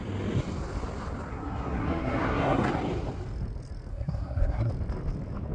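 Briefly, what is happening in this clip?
Wind buffeting the microphone.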